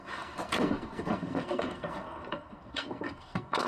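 Metal hand tools knocking and scraping against the camper's window frame as the stapled trim is worked loose, a run of irregular clunks and scrapes with a louder pair near the end.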